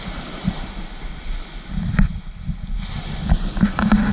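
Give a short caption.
Wind gusting across the microphone over surf breaking on the shingle.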